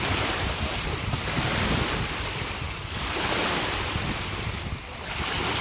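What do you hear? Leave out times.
Wind gusting across the microphone, with small waves lapping in choppy water.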